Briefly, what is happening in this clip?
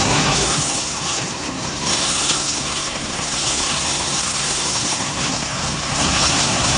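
Homemade band sawmill running, its blade ripping lengthwise through a teak board: a steady machine drone with a hissing cut on top that eases briefly a few times.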